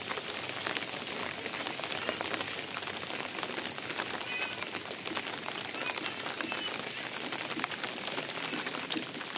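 Steady rain falling and pattering on surfaces, a continuous hiss dotted with small drop ticks.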